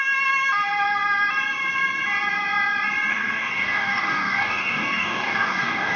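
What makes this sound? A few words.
fire engine siren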